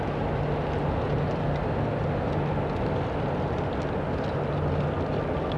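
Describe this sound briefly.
Steady street traffic noise: an even rumble of cars on a nearby road.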